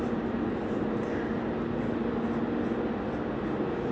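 Steady, even background hum with a constant low drone tone, like a running fan or similar machine, and no sudden events.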